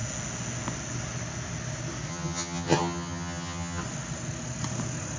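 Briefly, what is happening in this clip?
A few sharp knocks of a tennis ball off racquet strings and the clay court.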